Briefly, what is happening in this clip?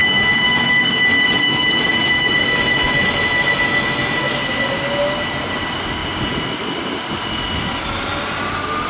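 ÖBB Cityjet class 4746 (Siemens Desiro ML) electric train pulling away.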